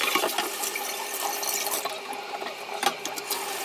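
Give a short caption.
Kitchen faucet running into a stainless steel sink while a rice cooker pot is washed by hand, with scattered knocks and clatter as it is handled.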